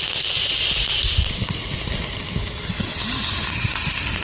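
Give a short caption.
Marinated chicken tikka sizzling on a wire grill over glowing wood embers, a steady high hiss with scattered small crackles and pops.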